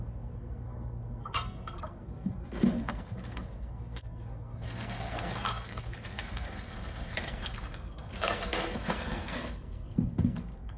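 Breakfast being made: a spoon clinks on a ceramic bowl, then granola is poured from a plastic cereal container into the bowl in two rattling pours of a few seconds each. A couple of knocks follow, as the container is set down.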